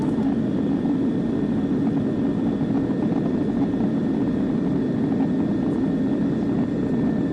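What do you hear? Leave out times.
Steady roar of jet engines and airflow heard inside an Airbus airliner's cabin on approach to landing.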